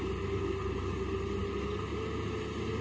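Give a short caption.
Kubota M6040SU tractor's diesel engine running steadily under load while it pushes and churns mud in a flooded field, its note wavering slightly up and down.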